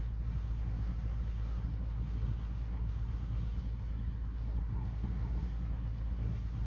Roman-Herzog-Straße, München, Deutschland - Major Construction Site Freiham
A new district of Munich is being built in Freiham.